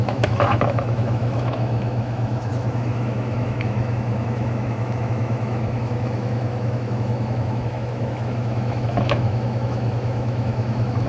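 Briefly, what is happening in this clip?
Steady low hum and rumble of a kitchen beside a pot on a gas stove, with a few faint light clicks scattered through it.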